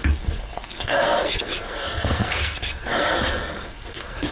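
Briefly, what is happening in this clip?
Sniffling and sharp nasal breaths from people eating very spicy noodles, their noses running from the heat, mixed with slurping of noodles; a run of short sniffs and breaths.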